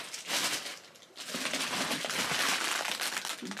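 Plastic packaging bags around rolls of tulle crinkling as they are handled, with a short pause about a second in. The rustle is fairly loud and annoying to the handler.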